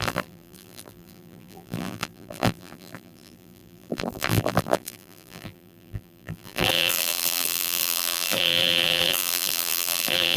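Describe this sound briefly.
Table saw running and crosscutting plywood on a sled.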